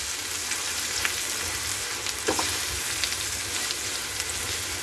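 Ground masala paste sizzling steadily in hot oil in a nonstick pan as a spatula stirs it, with a few faint clicks of the spatula against the pan, while the paste is being fried.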